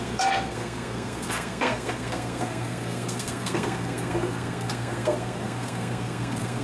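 Kitchen working sounds: a steady low hum under a light frying sizzle from pans on a gas range, with scattered clinks and knocks of pans and utensils.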